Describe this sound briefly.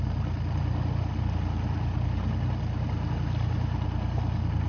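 Boat motor running at a steady speed: a low, even drone with a hiss over it.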